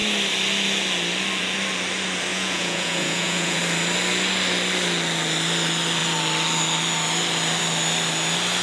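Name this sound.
tractor engine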